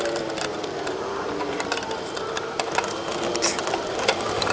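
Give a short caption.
Metal clicking and scraping of a small wrench working the bolt on a propane fridge's burner gas line, many quick ticks throughout, with a faint wavering tone underneath.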